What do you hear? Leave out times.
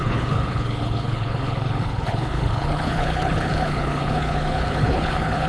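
A vehicle engine running steadily at an even speed.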